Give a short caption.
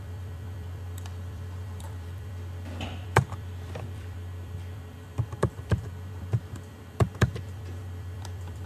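Computer keyboard keys being typed.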